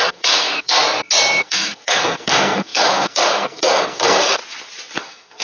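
Hammer striking metal in a steady run of about a dozen blows, roughly two and a half a second, stopping about four and a half seconds in.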